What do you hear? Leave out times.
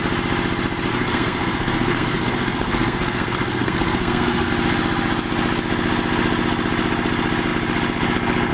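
Small single-cylinder stationary diesel engine running steadily, powering a concrete block press.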